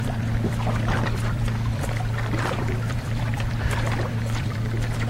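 A boat motor running steadily at low speed, a constant low hum, with water lapping and splashing lightly against the hull.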